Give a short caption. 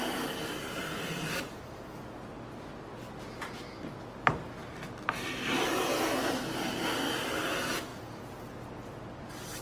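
Handmade wooden moving fillister plane cutting a rebate.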